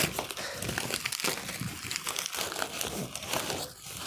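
Corrugated cardboard shipping box being torn and crumpled by hand: a continuous, irregular run of crackling and ripping.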